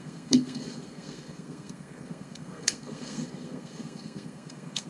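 Small LEGO wheels being pressed onto a plastic brick car: three sharp plastic clicks a couple of seconds apart, with soft handling ticks between.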